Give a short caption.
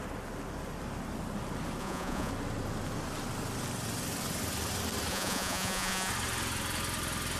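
Mazda CX-5 small SUV's four-cylinder engine heard from outside the car.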